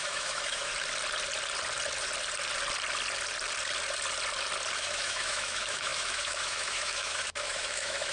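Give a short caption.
Steady rain falling, an even, unbroken hiss of water through a trail camera's microphone.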